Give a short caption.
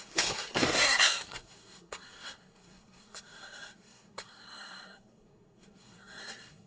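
Voice-acted gasping, laboured breathing of a badly injured young woman.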